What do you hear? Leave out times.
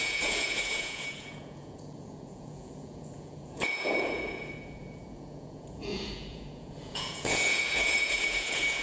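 Loaded Olympic barbell with bumper plates clanking during lifts.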